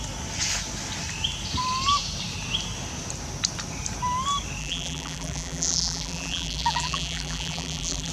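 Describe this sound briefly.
Outdoor forest ambience with birds chirping.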